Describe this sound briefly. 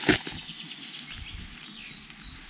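Hands working loose soil and a clump of turf, lifting, crumbling and pressing it down: a soft rustling and crumbling of earth and grass.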